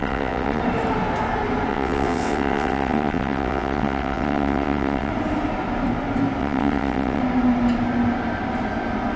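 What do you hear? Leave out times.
Tsukuba Express electric train running at speed on elevated track, heard from inside the cab.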